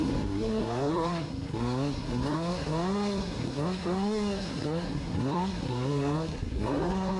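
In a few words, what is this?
buggy engine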